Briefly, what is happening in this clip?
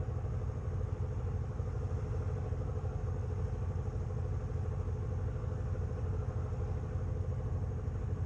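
Tugboat's diesel engines running steadily while it works a barge.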